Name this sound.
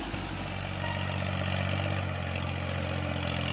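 tractor engine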